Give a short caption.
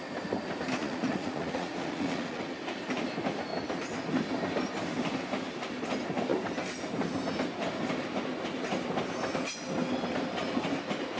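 A train of SBB passenger coaches rolling past at low speed: a steady rumble of wheels on rails with the clickety-clack of wheels over rail joints.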